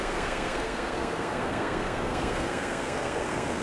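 Steady rush of breaking surf washing over the shallows, mixed with wind buffeting the microphone.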